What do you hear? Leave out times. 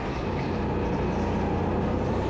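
Go-kart engine running continuously at racing speed, its pitch rising and falling as the kart accelerates and slows through the lap.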